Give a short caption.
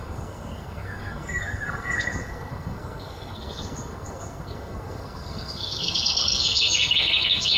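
Small birds chirping, with short calls that glide downward. Two louder, rapid pulsing trills stand out.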